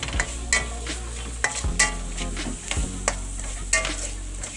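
A metal spoon scraping and clanking irregularly against an aluminium wok as a ground mixture is stir-fried, over a steady frying sizzle. A few harder knocks of the spoon on the wok stand out, about a second in, at two seconds and near four seconds.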